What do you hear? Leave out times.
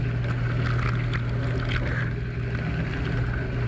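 Dishwasher's wash pump running with a steady low hum while water from the spray arms spatters and sprays against the racks, tub walls and camera, heard from inside the tub.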